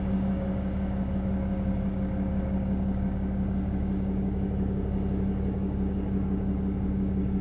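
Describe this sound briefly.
Pickup truck engine idling steadily while the truck is eased back under a fifth-wheel trailer's pin box for hitching.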